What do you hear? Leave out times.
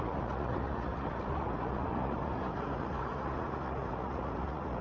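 Suzuki 1200 Bandit inline-four motorcycle cruising at a steady speed, its engine and road noise under a constant rush of wind over the microphone.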